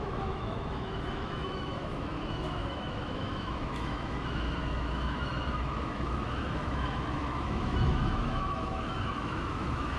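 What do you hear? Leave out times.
Rubber-tyred metro train running, with a continuous rumble and a steady whine.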